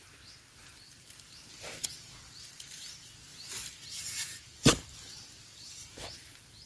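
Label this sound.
digging spade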